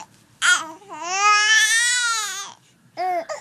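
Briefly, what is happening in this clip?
Infant babbling and cooing: a few short sounds.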